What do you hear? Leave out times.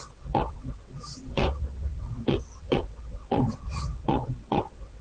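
A stylus tapping and dragging on a tablet's glass screen as a word is hand-written.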